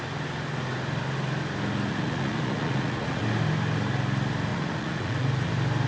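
Steady low background hum with a faint hiss, its low tones wavering slightly; no distinct clicks or knocks.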